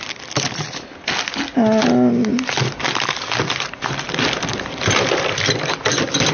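Metal drawer and door pulls clinking and clattering as a hand rummages through them in a clear plastic box, with plastic bags crinkling.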